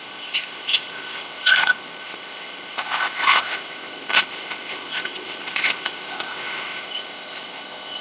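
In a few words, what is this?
object handling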